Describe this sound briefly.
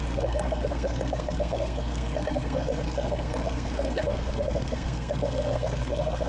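Fish tank water bubbling and trickling steadily, with dense small pops, over a low steady hum and a faint constant tone.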